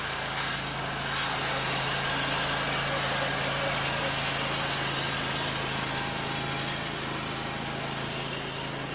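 Toro GrandStand stand-on mower's engine running at a steady speed with a constant low hum as the mower is driven across the yard, fading near the end as it moves away.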